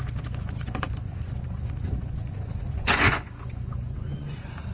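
A herring net being handled over a boat's side into a plastic bucket: water dripping and pattering off the mesh as a string of small ticks, with one short loud rush of noise about three seconds in as the net and catch go into the bucket. A steady low hum runs underneath.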